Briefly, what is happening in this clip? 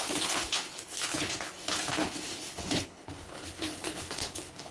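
Black plastic bubble wrap rustling and crinkling as it is pulled and torn off a cardboard oven box, with many irregular crackles.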